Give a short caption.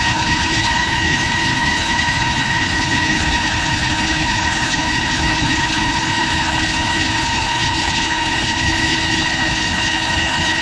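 FPV drone's motors and propellers whining at a steady high pitch over a rushing noise.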